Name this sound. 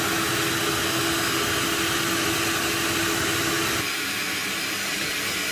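food processor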